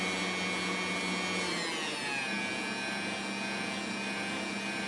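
Electric stand mixer whisking egg whites while hot sugar syrup is poured in for Italian meringue, its motor running with a steady whine. About two seconds in, the motor's pitch drops and then holds steady at the lower note.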